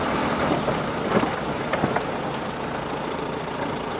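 Steady engine and road noise inside the cabin of a moving Toyota 4x4, with a couple of faint brief knocks.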